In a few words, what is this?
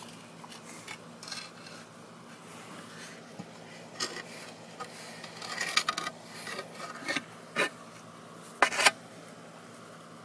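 shovel scraping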